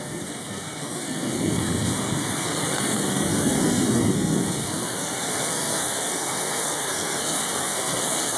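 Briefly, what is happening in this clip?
Heavy rain pouring steadily, with several low rumbles that swell and fade.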